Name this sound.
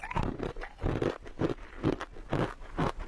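ice chewing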